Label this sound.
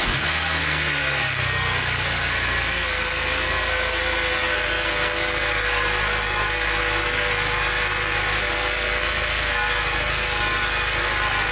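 car engine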